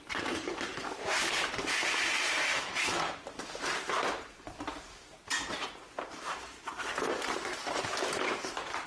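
Keyboard packaging rustling and crinkling, with irregular knocks and scrapes, as a tightly packed keyboard is worked out of its box.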